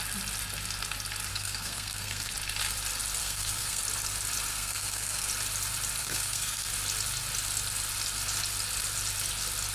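Beef fillet sizzling steadily as it sears in a hot frying pan, with a single sharp click about six seconds in.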